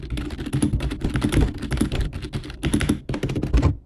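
Fast, busy typing on a computer keyboard: a dense run of key clicks that grows louder and more hectic about two and a half seconds in and ends on one hard strike before stopping suddenly.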